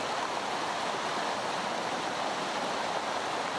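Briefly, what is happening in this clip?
Mountain stream rushing over rocks and boulders through shallow riffles, a steady, even wash of water.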